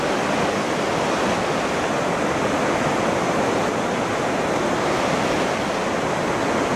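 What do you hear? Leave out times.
Latefossen waterfall.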